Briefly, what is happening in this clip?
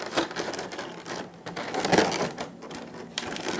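Packaging being handled: cardboard and clear plastic rustling, crackling and clicking as a model is taken out of its box.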